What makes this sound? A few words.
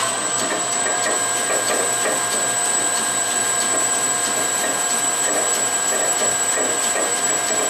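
lathe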